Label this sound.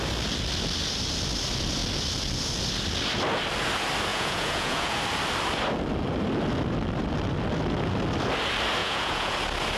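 wind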